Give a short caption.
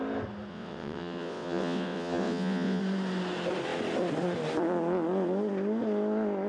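Historic rally cars passing one after another at full throttle, among them a Ford Escort Mk2 and a Porsche 911. Each engine's note rises steeply and drops back at every gear change. The sound breaks off abruptly each time one car gives way to the next.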